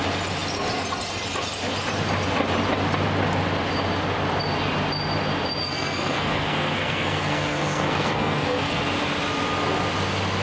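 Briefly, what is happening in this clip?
Diesel engine of a long-reach demolition excavator working under load, its pitch stepping up and down as the hydraulics work, with a thin high whine at times. Over it runs a constant rough noise of concrete and masonry crumbling and debris falling as the grapple tears the building apart.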